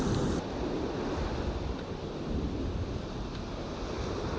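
Sea surf breaking and washing up a sandy beach, with steady wind buffeting the microphone.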